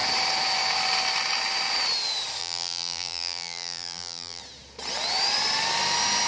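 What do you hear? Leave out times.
Electric drill with a keyed chuck boring a rivet hole through a stainless steel patch on a bicycle head tube, in two runs. Each time the motor whines up to a steady pitch and winds down when released.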